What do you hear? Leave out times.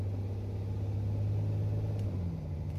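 Alexander Dennis Enviro400 double-decker bus's diesel engine heard loudly on board, running with the harsh note of a blown exhaust.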